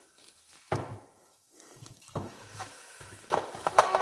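Handling noises on a workbench: a sharp thump about a second in, another knock a little past two seconds, then a run of clicks and rattles near the end as parts and wires are handled.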